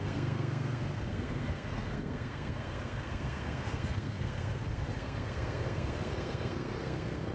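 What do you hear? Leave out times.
Street traffic: a steady rumble of passing vehicle engines.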